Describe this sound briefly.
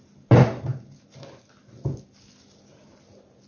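Silicone spatula stirring and scraping a stiff mashed-potato and flour mixture in a glass bowl, with irregular soft knocks against the bowl.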